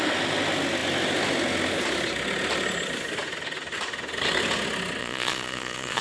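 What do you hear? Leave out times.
Manitou backhoe loader's diesel engine running steadily while it works.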